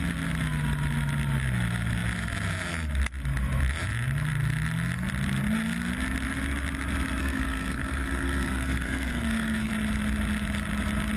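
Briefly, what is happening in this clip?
Yamaha Apex snowmobile's four-stroke four-cylinder engine running at trail speed over a steady rushing hiss.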